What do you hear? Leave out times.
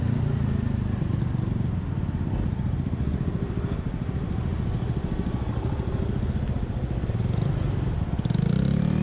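Honda PCX 125 scooter's single-cylinder engine on the move.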